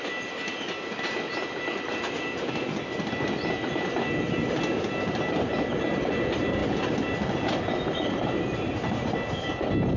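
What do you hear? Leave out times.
GO Transit bi-level cab car 681 leading a push-pull train over a level crossing.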